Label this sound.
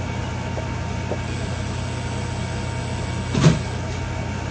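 kitchen hum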